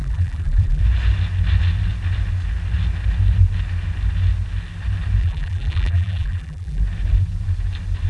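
Wind in a 15 to 18 knot breeze buffeting the microphone: a gusting low rumble that rises and falls, with a fainter hiss of wind above it.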